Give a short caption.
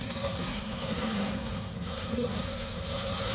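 Plastic grocery bags and packaging rustling and crinkling as items are rummaged through and a bag is pulled out.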